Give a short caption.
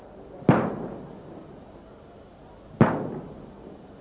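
Traditional Maltese aerial firework shells bursting overhead.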